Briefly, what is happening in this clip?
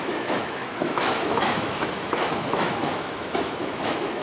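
Freightliner bogie hopper wagons rolling past, their wheels clattering over the rail joints in a steady run of clacks over the rumble of the train.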